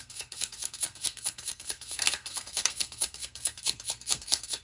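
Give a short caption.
A deck of oracle cards being shuffled by hand: a quick, uneven run of light card flicks and taps.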